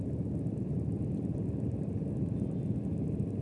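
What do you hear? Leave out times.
Steady low rumble of wind and sea at the water's edge.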